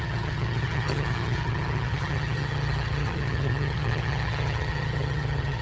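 Predator 670 V-twin engine running steadily at low speed, with an even low pulsing beat, as the go-kart crawls along a trail.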